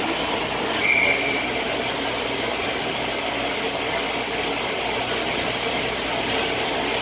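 Indoor ice rink ambience: a steady hum with the faint sounds of skates and sticks on the ice, and a brief high tone about a second in.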